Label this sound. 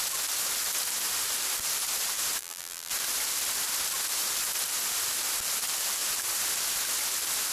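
rain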